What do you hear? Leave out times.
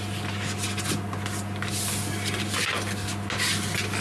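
Sheet of design paper rustling and rubbing on a cutting mat as it is handled and folded by hand, in short irregular scrapes.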